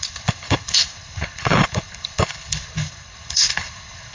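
Sitivien ST127 liner-lock folding knife being flicked open and shut by hand: a series of about five sharp metallic clicks as the blade snaps out and locks, the loudest about a second in and again about three and a half seconds in.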